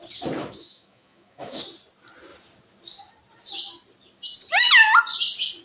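Indian ringneck parakeet giving short high chirps and a few harsh chattering calls, with one loud rising whistled call about five seconds in.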